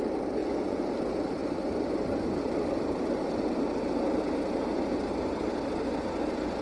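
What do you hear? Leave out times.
Diesel locomotive engine running steadily, likely the LDE2100's Sulzer V12 diesel.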